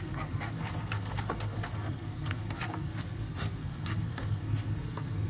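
Metal spoon stirring a thick yogurt-and-spice marinade in a bowl, with many quick scrapes and clicks of the spoon against the bowl, over a steady low hum.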